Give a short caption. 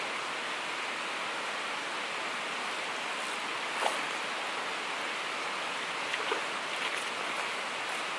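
Steady rush of flowing river water.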